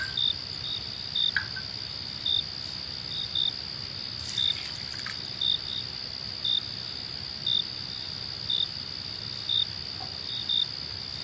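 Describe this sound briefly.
Crickets.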